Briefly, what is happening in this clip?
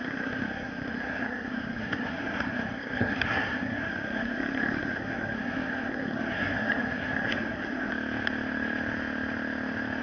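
Dirt motorcycle engine running steadily under way, heard from on board the bike.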